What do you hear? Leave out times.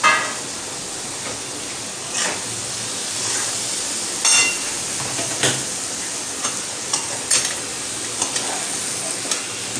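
Steel spoon stirring grated paneer into frying masala in a metal kadai: irregular sharp clinks and scrapes of the spoon against the pan over a steady sizzle of oil.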